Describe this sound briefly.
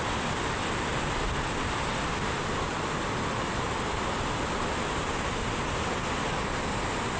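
Floodwater pouring down the concrete spillway of the Srisailam Dam: a loud, steady rush of water that does not let up.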